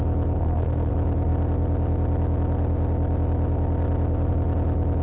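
Loud, distorted, low-pitched buzzing drone, steady and unchanging, with a fast regular pulsing inside it.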